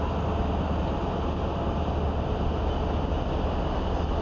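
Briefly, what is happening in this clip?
Freightliner Class 66 diesel locomotive running with a steady low engine drone as it approaches and passes.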